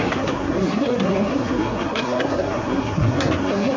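Low, indistinct voices in the room, with scattered short clicks and knocks.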